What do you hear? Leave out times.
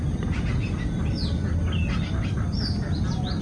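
Small birds chirping.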